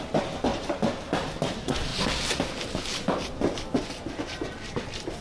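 Quick, even tapping, about three sharp taps a second, with a brief hiss about two seconds in.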